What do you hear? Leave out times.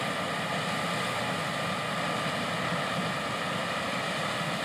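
John Deere S780 combine on tracks running while harvesting corn with a 12-row Geringhoff corn head.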